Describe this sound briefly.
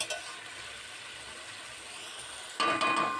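Chicken pieces sizzling steadily in their spice paste in a steel kadai as the meat is fried down (bhuna).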